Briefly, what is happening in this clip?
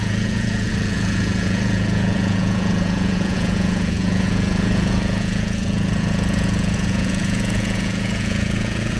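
Small wooden river boat's motor running steadily at constant speed, a low even hum with no change in pitch.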